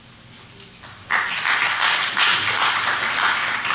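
Audience applauding, starting after about a second of quiet and dying away toward the end.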